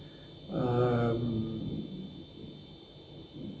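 A man's drawn-out hesitation sound, one held 'uhh' of about a second, early in a pause in his speech. Then low room tone with a faint steady hum.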